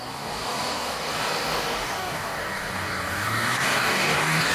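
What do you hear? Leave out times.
BMW estate car drifting on snow and passing close by.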